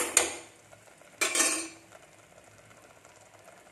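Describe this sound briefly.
A steel ladle stirring onion paste, clinking and scraping against the inside of a stainless steel pressure cooker.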